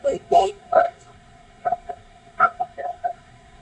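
Choppy, broken-up speech fragments over a remote broadcast link: short bursts of voice with gaps between them, too garbled to make out words.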